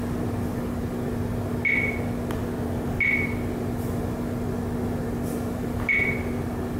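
Touchscreen of a Niloghap mirror dash cam unit giving three short high beeps as it is tapped: about one and a half seconds in, a second later, and near the end. A faint steady hum runs underneath.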